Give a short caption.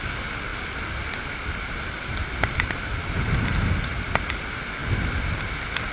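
Heavy rain pouring down in a thunderstorm, a dense steady hiss.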